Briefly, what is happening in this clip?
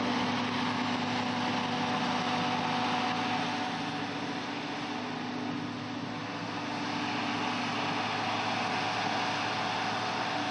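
Diesel engines of a John Deere tractor and a self-propelled forage harvester running steadily under load during silage harvest, with a steady engine hum and a hiss of machinery.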